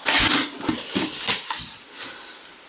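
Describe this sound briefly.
A knife blade slicing along the packing tape on a cardboard box's seam.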